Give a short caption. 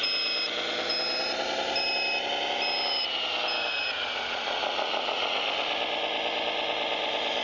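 Radio-controlled model trucks and construction machines running: electric drive motors and gears whining, rising and falling in pitch.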